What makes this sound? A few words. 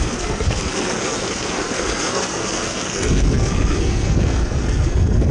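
river water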